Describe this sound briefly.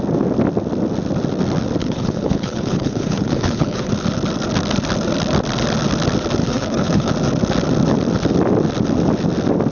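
Wind rushing and buffeting over a camera's microphone carried on a bicycle descending at speed: a steady, dense rushing noise with no break.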